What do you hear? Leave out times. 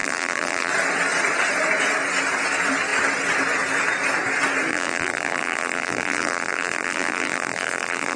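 Audience applauding, a steady even clapping that starts just as the violin and piano stop.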